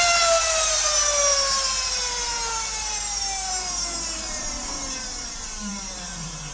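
Vacuum cleaner motor winding down after the CD on its spindle has shattered: a whine that falls steadily in pitch and fades, with a few light knocks about four and a half seconds in.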